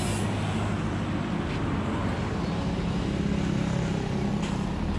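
Steady rumble of motor vehicle engines and road traffic, with a low engine hum.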